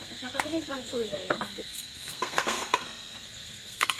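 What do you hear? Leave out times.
A metal slotted spoon clinks and scrapes against a steel wok while samosas fry in oil, with a steady high chirring of crickets underneath.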